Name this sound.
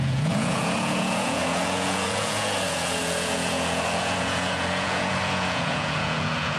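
race car engine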